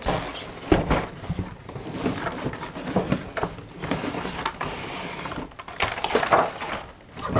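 Cardboard packaging being handled: a box shifted aside and a cardboard display tray of carded toy cars slid out and set down, with irregular scrapes, rustles and knocks.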